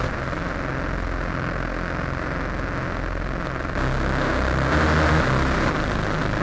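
A steady low rumble with a hiss above it, growing a little louder about three and a half seconds in and again near the end.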